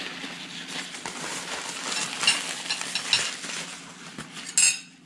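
Spoons and forks clinking and scraping on dishes during a meal, with scattered small clinks and one sharper clack just before the end.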